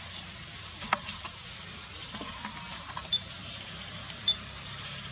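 Outdoor forest background: a steady low rumble with a faint high hiss, one sharp click about a second in, and three short high chirps in the second half.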